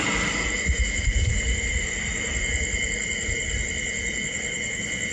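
Crickets trilling steadily at night, with a few short low thumps about half a second in.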